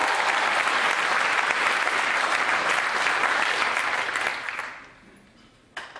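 Audience applauding in a theatre auditorium, dying away about four and a half seconds in; a single short knock sounds about a second later.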